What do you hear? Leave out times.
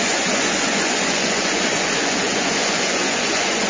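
Steady rush of a small river's running water.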